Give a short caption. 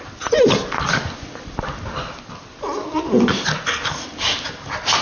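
Labrador retriever puppy and adult Labrador play-wrestling: short, irregular dog vocal sounds and breaths.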